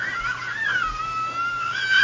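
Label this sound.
whistling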